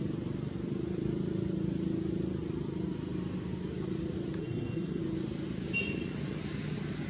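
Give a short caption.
Steady low hum of motorbike and car engines from road traffic.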